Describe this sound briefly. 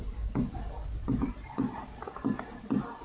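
Writing on a blackboard: a quick series of short separate strokes, about ten in all, as small circles are drawn one after another.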